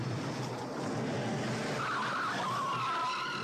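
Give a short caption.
Renault 16 car engine running through a fast corner, with its tyres squealing.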